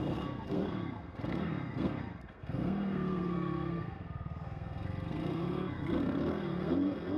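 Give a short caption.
YX 160cc single-cylinder four-stroke pit bike engine being ridden hard.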